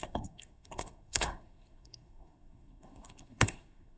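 Typing on a computer keyboard: a run of scattered keystrokes, with two louder key presses about one and a half seconds in and near the end.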